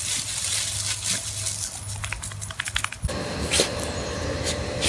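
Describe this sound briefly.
Dry fallen leaves crackling and rustling under miniature schnauzers' paws.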